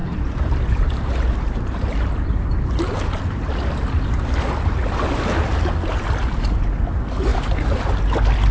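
Wind buffeting the microphone with a low, uneven rumble, over shallow harbour water lapping and trickling on a stone slipway in many small splashes and crackles.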